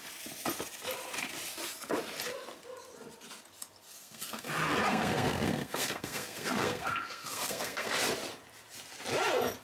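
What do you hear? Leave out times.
Rustling and bumping of a JanSport backpack's fabric as a cardboard gift box is pushed inside, with the backpack's zipper being pulled.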